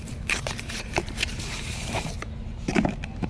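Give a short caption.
Packing tape and a cardboard delivery box being cut and torn open by hand.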